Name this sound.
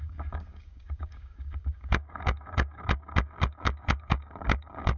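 paintball marker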